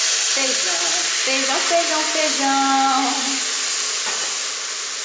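Cooked beans poured into a hot pressure cooker of freshly sautéed rice, setting off a loud sizzle that starts suddenly and holds steady.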